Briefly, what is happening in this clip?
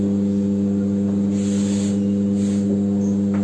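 Steady electrical mains hum, an even low drone.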